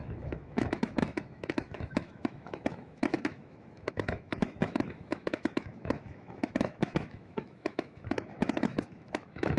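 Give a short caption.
Fireworks display: aerial shells bursting in rapid, overlapping bangs and crackles.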